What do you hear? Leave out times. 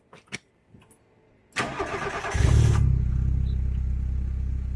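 1992 Volkswagen Polo Mk2F's 1.0-litre four-cylinder single-point-injection engine, heard at its stock exhaust tailpipe.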